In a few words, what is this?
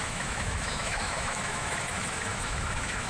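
rooster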